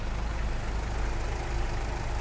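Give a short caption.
Vinamotor light truck's Hyundai engine idling steadily, with a low, even rumble heard from inside the cab.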